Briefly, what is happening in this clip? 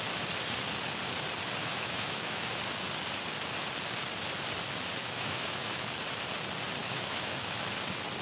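Fiber laser cutting machine cutting sheet metal: a steady hiss of assist gas jetting from the cutting head nozzle as the beam cuts through the steel.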